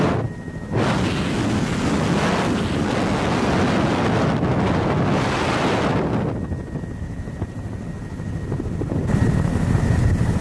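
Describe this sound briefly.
Helicopter in flight with the doors off.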